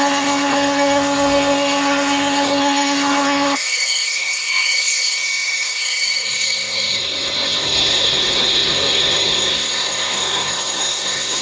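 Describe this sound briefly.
Sliding table saw cutting a glued-up blank of ash and thermally treated ash.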